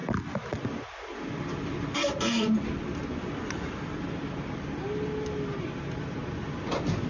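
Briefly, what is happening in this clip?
Clunks and a clattering burst as the hood of a 2023 Kenworth T680 is unlatched and tilted open.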